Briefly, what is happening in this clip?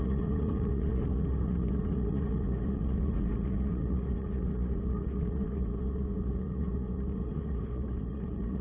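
Diesel engine of a Cat wheeled skid steer running steadily with a constant drone, slowly getting quieter.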